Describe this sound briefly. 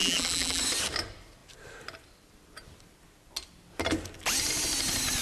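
Cordless drill driving a hole cutter into an exhaust pipe, with a high metallic squeal from the cutter biting the metal.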